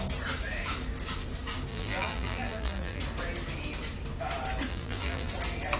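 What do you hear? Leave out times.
A dog whining and whimpering off and on, with small cutlery clinks.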